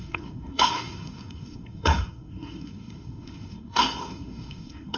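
Metal wire potato masher working boiled potatoes in a stainless steel pot, knocking sharply against the pot three times, a second or two apart.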